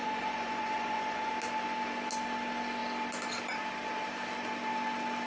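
Metal cutlery clinking a few times against a ceramic plate while cutting through a dense chocolate cake, over a steady electrical hum.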